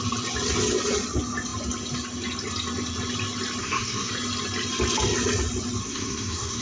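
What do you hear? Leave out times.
Leftover gravy and oil sizzling and bubbling in a hot clay handi on a gas burner, a steady hiss, with a few light clicks and scrapes of the ladle as the curry is served into a glass bowl.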